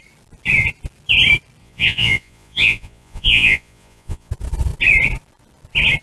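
Kitten mewing: a string of about eight short, high-pitched mews a little under a second apart, with faint clicks in between.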